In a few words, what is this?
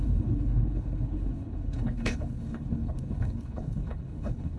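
car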